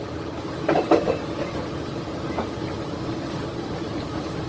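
Steady low hiss and faint hum of a pot of vegetable stew cooking on the stove, with a couple of short sounds about a second in.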